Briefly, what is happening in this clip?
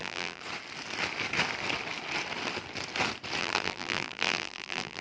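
Plastic courier mailer bag and the clear plastic sleeve inside it crinkling and rustling as hands handle and open them.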